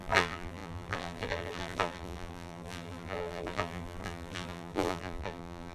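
Irregular light clicks, knocks and clatter of small objects being handled and moved about on a table while someone rummages for something.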